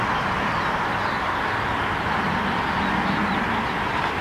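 Steady outdoor airfield ambience: an even, constant roar with a few faint, high bird chirps.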